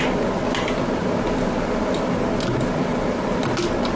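Computer keyboard keys clicking a few separate times over quiet room tone: a pair right at the start, one just under a second in, and a few more near the end. They include the Ctrl+Z undo shortcut being pressed.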